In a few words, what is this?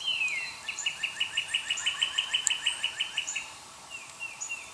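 turkey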